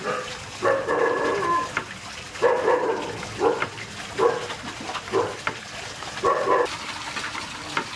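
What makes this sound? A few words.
dog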